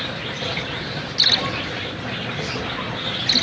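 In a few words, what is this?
bird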